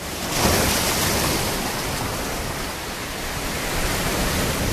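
Steady rushing noise with no tune or pitch, swelling in over the first half second.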